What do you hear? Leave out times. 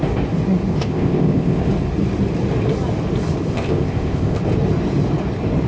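Cabin running noise of a Puyuma Express tilting electric train: a steady low rumble of wheels on rail and traction gear, with scattered light clicks and rattles.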